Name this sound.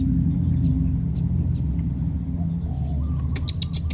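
animal calls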